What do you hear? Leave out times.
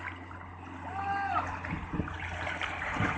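Truck wading through floodwater: water rushing and splashing off its front, growing steadily louder as it comes closer, over the low drone of its engine.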